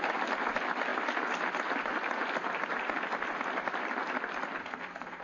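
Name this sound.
applause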